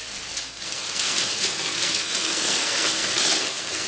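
Crinkling and rustling of the bouquet's plastic cellophane wrapping as the bouquet is carried and laid down, a dense continuous crackle.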